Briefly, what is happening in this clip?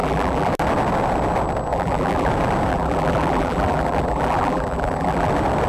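Steady wind rush over the onboard camera of a Z-51 Predator RC plane in flight, with a faint hum from its electric motor underneath.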